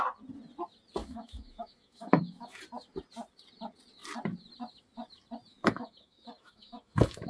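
Domestic chickens clucking, under a continuous high twittering, with several sharp knocks scattered through.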